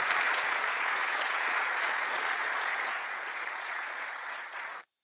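Audience applauding steadily, stopping abruptly about four and a half seconds in.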